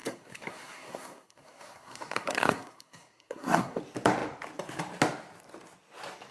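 Utility knife slitting the packing tape on a cardboard box in several separate scratchy strokes, with the cardboard flaps scraping and plastic packaging crinkling as the box is opened.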